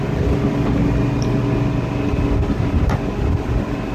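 A metal spoon clicking against a plastic bowl a couple of times, the sharpest about three seconds in, with quiet chewing over a steady mechanical hum.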